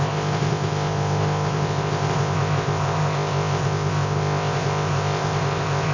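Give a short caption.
Outboard motor of an inflatable boat running under way, loud and close.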